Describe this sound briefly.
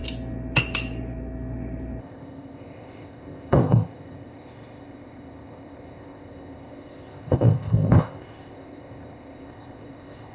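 A metal measuring spoon clinking and knocking against the stainless steel mixing bowl and ingredient jar as baking powder is measured out.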